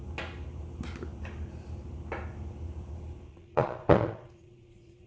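Metal parts of a 1911-22 .22 LR pistol being field-stripped and set down on a wooden tabletop: a few light clicks, then two louder knocks close together near the end.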